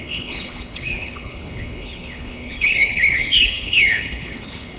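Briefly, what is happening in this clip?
Songbird chirping and twittering without a break.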